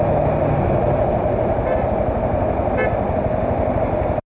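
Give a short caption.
Honda CBR300's single-cylinder engine running at idle and low speed as the motorcycle creeps forward, heard from a helmet-mounted camera.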